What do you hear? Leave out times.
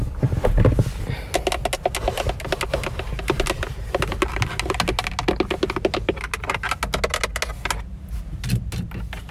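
Long fingernails tapping fast on a car's interior trim, a dense run of clicks that ends on the steering wheel.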